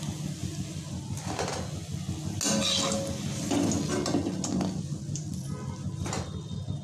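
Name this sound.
frying pan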